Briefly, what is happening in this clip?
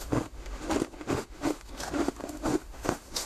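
Ice chunks coated in matcha powder being bitten and chewed: a dense, continuous run of sharp, crackly crunches.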